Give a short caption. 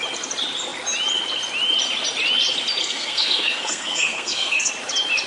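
A chorus of many songbirds chirping and trilling without pause, over a steady rush of flowing water.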